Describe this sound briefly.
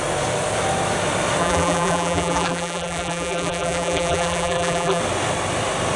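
Claas Xerion 5000 tractor's diesel engine running steadily as it drives along the road, pulling a trailed drum wood chipper, with a faint whine that slowly rises and falls in pitch.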